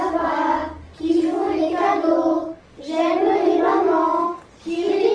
Irai, France - Ecole d'Irai
Les enfants chantent à l'école d'Irai, Zoom H6